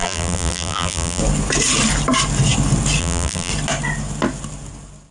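Wooden spatula stirring raw rice in chicken stock in a pot, with irregular scrapes and knocks against the pot over a steady low hum, fading out near the end.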